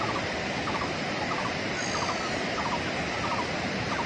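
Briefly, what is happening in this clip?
Steady rush of water spilling over small waterfall cascades into the pools, with an unseen animal's rapid, evenly repeating call running through it and a few short, high bird chirps.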